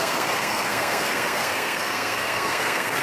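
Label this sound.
spring water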